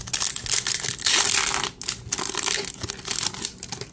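Baseball card pack wrapper being torn open and crinkled by hand, a crackly rustle that peaks about one and a half seconds in and fades near the end.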